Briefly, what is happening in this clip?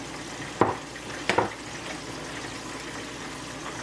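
Flour-dredged chicken pieces frying in a skillet of oil on medium heat, a steady bubbling sizzle.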